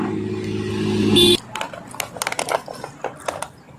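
A steady low hum that cuts off abruptly about one and a half seconds in. After it come faint scattered clicks and crinkles of a hand working rice out of a foil tray onto a banana leaf.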